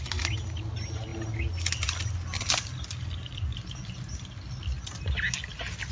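Dry mangrove twigs and branches crackling and snapping as they are pulled aside by hand: a scattering of sharp cracks at uneven intervals over a low steady rumble.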